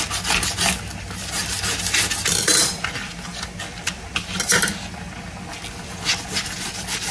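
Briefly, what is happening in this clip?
Chef's knife slicing through a raw skate wing and its soft cartilage on a paper-covered cutting board: repeated rasping strokes of the blade, with a few sharp knocks scattered through.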